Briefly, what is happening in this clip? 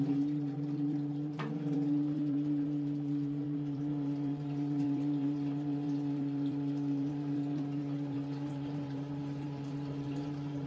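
Toilet cistern's ball cock (float-operated fill valve) humming with a steady drone over the hiss of water refilling the tank. It sounds like a hovercraft starting its engines: the noise of a faulty ball cock that needs replacing.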